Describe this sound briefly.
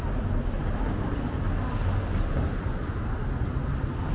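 Street traffic ambience: a steady rumble of road vehicles.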